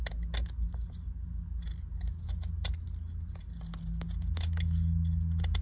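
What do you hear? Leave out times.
Carving knife whittling cedar: many quick, irregular scraping and clicking strokes as the blade slices thin shavings from the wood, over a steady low rumble.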